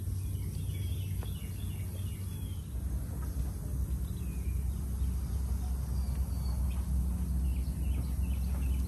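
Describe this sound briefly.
Small birds chirping and whistling in short faint calls over a steady low outdoor rumble.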